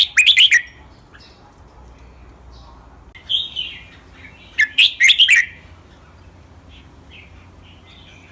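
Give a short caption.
Red-whiskered bulbul singing.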